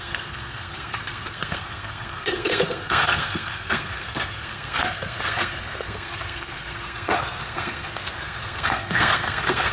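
Meatballs sizzling in sauce in a non-stick frying pan while a spatula stirs them, with scrapes and a few sharper knocks of the spatula against the pan, the loudest about two and a half seconds in.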